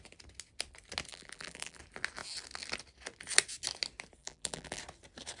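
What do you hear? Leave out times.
Clear plastic photocard binder sleeves crinkling and rustling as paper filler cards are handled and slid in and out, with many small sharp clicks and crackles.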